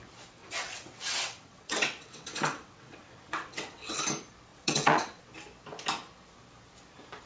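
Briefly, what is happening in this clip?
Irregular clicks, knocks and light rattles of interior trim pieces being handled and fitted back into a 2002 Mazda Miata's cabin, with short scrapes and rustles in between.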